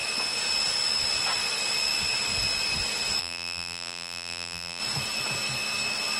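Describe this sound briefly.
Steady roar of a steam ship's fireroom machinery running underway, with constant high-pitched whine tones over it. A few dull low thumps come through as the men work on the bearing.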